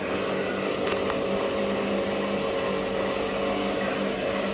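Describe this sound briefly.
Samsung EcoBubble front-loading washing machine spinning its empty drum at high speed.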